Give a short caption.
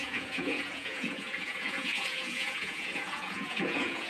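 Steady rush of running water in a small bathroom, with splashing as water is poured over a dog from a plastic dipper.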